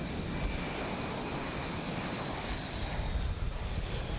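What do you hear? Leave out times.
Airbus A400M Atlas's four TP400 turboprop engines with eight-bladed propellers, a loud steady drone with a strong low rumble as the aircraft flies low past.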